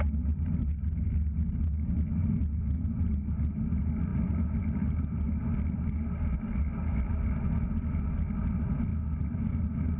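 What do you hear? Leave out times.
Wind buffeting a GoPro Hero3+ action camera's microphone on a moving road bike.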